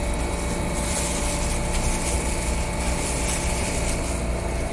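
Air-conditioner outdoor unit running with a steady hum, a hiss growing louder about a second in. Its compressor, which had lost continuity in the extreme heat, is running again after being packed with ice to cool it.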